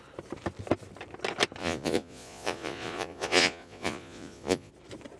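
A Neewer hard plastic equipment case being handled and shifted inside a car: irregular clicks, knocks and rattles with some rustling, a few sharper knocks standing out.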